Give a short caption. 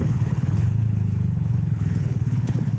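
Cammed Honda Grom's 125 cc single-cylinder engine running through an aftermarket 2 Brothers Racing exhaust while riding.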